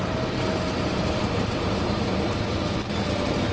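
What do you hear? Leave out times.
Light aircraft landing.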